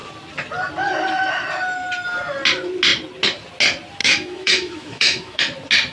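A rooster crowing: one long call. From about two and a half seconds in, a sharp, even knocking of about three clicks a second takes over and is louder than the crow.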